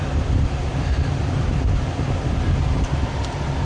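Steady low rumble of background machinery noise, with two faint ticks about three seconds in.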